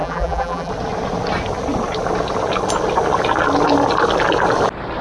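Brown meat broth for locrio boiling in a large metal pot over a wood fire: a steady bubbling with small scattered pops.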